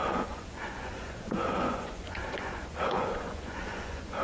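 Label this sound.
breathing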